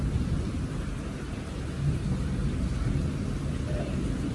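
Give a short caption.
Rain falling steadily, with a low rumble that swells and fades throughout.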